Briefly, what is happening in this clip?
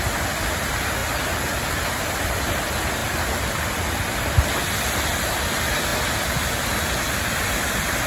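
Steady splashing hiss of pond fountains, their jets falling back into the water.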